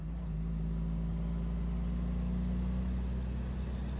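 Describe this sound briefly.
Tractor-trailer's diesel engine heard from inside the cab, pulling steadily uphill.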